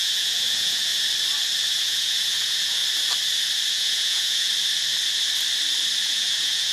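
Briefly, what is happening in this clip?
Steady chorus of insects, a continuous high-pitched drone that holds the same pitch without a break.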